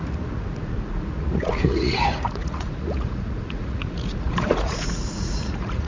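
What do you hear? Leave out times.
Water splashing and sloshing beside a small boat in three short bursts, with a few faint knocks in between.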